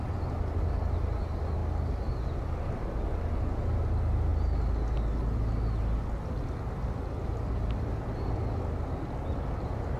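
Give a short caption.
Steady low rumble of a Tobu Railway electric train running on the line, with a few faint short high chirps.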